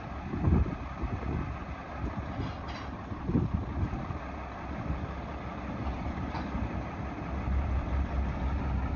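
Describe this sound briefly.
1972 Mack RL600L dump truck's engine running at idle.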